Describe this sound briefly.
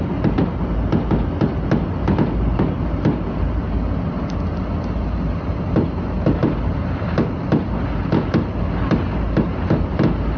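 Fireworks going off, heard from inside a car.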